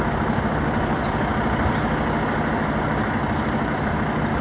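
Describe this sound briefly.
Kenworth T680 semi truck's diesel engine pulling a loaded trailer at low speed, getting steadily louder as the truck approaches.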